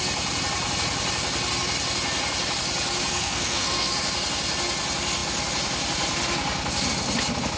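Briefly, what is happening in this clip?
Homemade engine-driven bandsaw sawmill ripping teak, the blade giving a steady rasping hiss through the wood over the running machine. It eases off briefly a few times between cuts.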